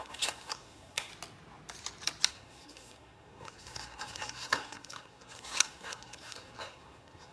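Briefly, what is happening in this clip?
Stiff clear plastic blister packaging and its cardboard insert being opened and handled: irregular crackling, clicks and snaps of the plastic.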